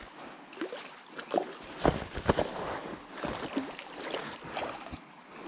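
Water splashing and sloshing close by, with irregular short knocks and rustles from handling gear; the strongest splashes come about one and a half to two and a half seconds in.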